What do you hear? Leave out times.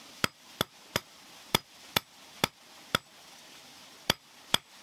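Hammer forging iron.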